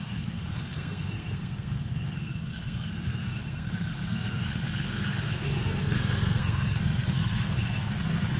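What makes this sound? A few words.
vehicle traffic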